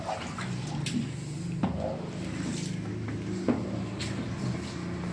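Floor squeegee pushing water across a wet tiled floor, with several sharp knocks as it hits the tiles, over a steady low hum.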